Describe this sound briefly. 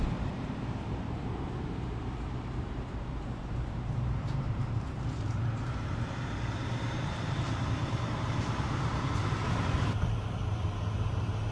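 Steady road traffic noise with a constant low engine hum under it.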